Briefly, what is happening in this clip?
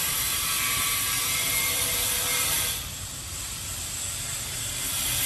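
A small hand tool scraping back and forth over grout lines on glazed wall tiles, making a continuous scratchy noise.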